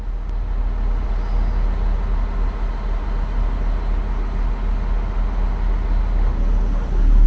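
Diesel engines of a Class 642 (Siemens Desiro) railcar running as it stands, a steady low drone. Near the end they throttle up and get clearly louder as the train starts to pull away.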